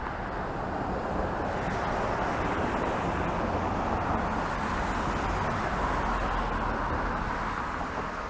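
Road traffic going by, a steady rush of passing vehicles that swells in the middle and fades near the end.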